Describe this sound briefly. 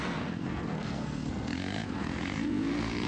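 Off-road vehicle engine running hard, its pitch rising and falling again and again as the throttle opens and closes.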